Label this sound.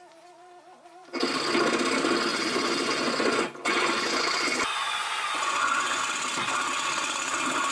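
hand file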